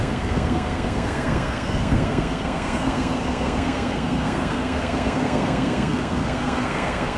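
Thameslink Class 700 (Siemens Desiro City) electric multiple unit running past close below: a steady rumble of wheels on rails with a low steady hum underneath.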